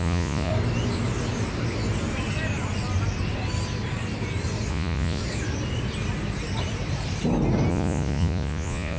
Sitting below a tree with the recorder pointing straight up at the noisy starlings. To the lef tyou can hear the children chirping and calling (and banging on the slide) and to the right you can hear the trams go by. Early in the recording is a loud bang which the starlings react to instantly.
(recorded with Zoom H4n internal mics)
Nice, France, February 2016